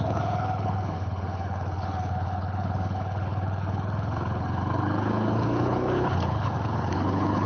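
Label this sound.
motorcycle engine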